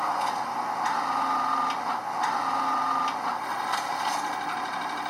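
Office photocopier running a copy job after its Start button is pressed: a steady mechanical whir with light clicks, and two held whines about a second long each.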